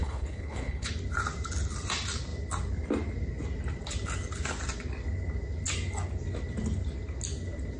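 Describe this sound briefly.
Close-miked eating sounds of a person biting and chewing Indian mango slices: irregular clicks and mouth smacks throughout, over a steady low hum.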